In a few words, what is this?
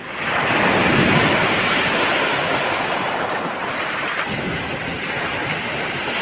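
ocean waves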